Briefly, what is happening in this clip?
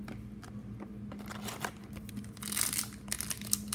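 A trading-card pack being torn open by hand.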